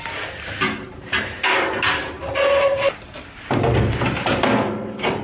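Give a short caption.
Clunks and scrapes of pieces being shifted by hand inside the firebox of a homemade steel wood stove: a run of irregular knocks and scraping.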